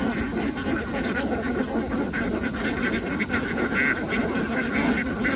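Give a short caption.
A large flock of domestic ducks quacking continuously, with many calls overlapping into a steady chatter.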